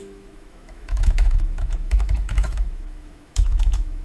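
Clicking and clattering of a computer keyboard and mouse on a desk, with heavy low thumps. There is a dense run from about a second in and a short burst near the end.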